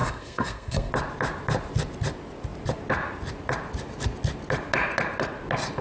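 Chef's knife cutting thinly sliced beef into fine strips on a wooden cutting board, the blade knocking the board about four times a second, with one louder strike about five seconds in. The strips are cut thin so the beef will mince easily afterwards.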